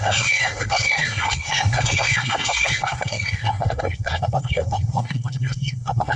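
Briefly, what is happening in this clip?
Partridge chicks calling continuously while they feed: dense runs of quick, high twittering peeps with some lower clucking notes.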